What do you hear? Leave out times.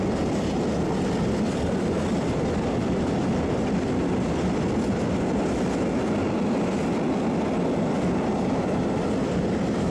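Freight train of open coal wagons rolling past, its wheels rumbling and clacking over the rail joints.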